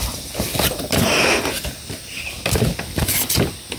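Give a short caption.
Irregular knocks, taps and scuffs of a person climbing a rope-lashed wooden ladder up a tree, hands and feet striking the plank rungs, with a few short rustles.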